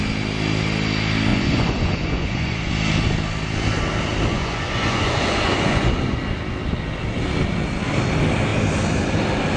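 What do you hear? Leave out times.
Airbus A320-214's twin CFM56-5B turbofan engines at takeoff thrust as the jet rolls, lifts off and climbs away: a loud, steady rush of engine noise with a high whine running through it.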